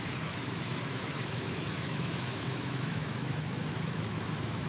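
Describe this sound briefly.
Woodland ambience of insects: a steady high-pitched drone with a rapid, evenly pulsing chirp over it, above a low background rumble.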